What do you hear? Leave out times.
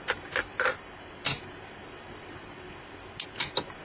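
Small sharp metallic clicks from handling the metal rotor of a ventilation fan motor.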